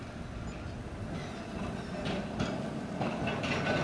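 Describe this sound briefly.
Blackpool twin-car tram set pulling away along street track.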